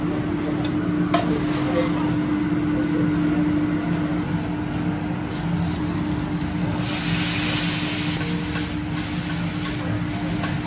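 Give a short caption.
Metal teppanyaki spatulas scraping and clicking on a hot steel griddle as food sizzles, over a steady low hum.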